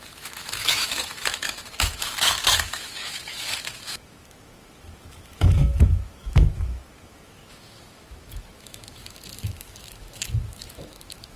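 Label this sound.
food mashing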